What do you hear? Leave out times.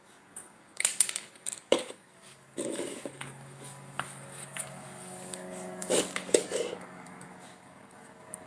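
Upturned plastic cup being nosed and shoved about on a hardwood floor by a border collie puppy: irregular clatters, knocks and scrapes.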